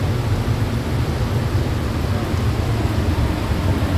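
Steady rushing noise of heavy rain and muddy floodwater, heard from inside a bus, with a low rumble underneath.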